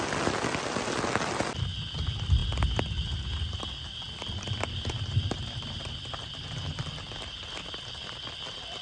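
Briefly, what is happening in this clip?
Heavy rain pattering densely on a surface, thick with close drops.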